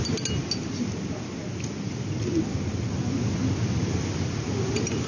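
Cutlery and dishes clinking in a few sharp taps, a cluster about half a second in and single ones later, over a low steady background murmur.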